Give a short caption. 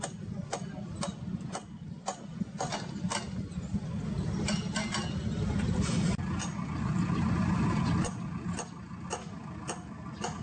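Airbus A330 jet engines heard during landing and rollout.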